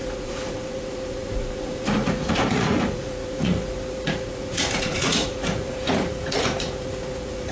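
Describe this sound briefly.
Handling noise: scattered knocks and clatter as things are moved about and picked up.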